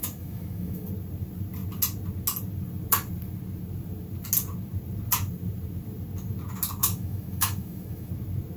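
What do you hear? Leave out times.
Keycaps being pressed one by one onto a Ducky Pocket's Cherry MX Blue switches: sharp, irregular clicks as each cap seats and the switch clicks, over a low steady hum.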